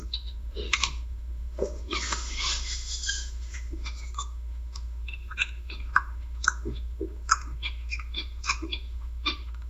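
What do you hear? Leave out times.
A person chewing a bite of a juicy, unbreaded chicken sandwich close to the microphone, with many small wet mouth clicks and smacks.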